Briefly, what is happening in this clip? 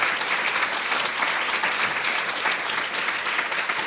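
A lecture-hall audience applauding steadily and at length.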